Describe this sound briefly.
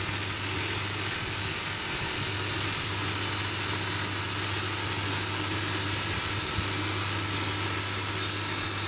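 SOOSAN STD14E top-hammer drill rig running steadily while drilling into rock, its engine and hydraulic drifter making a loud, even machine noise.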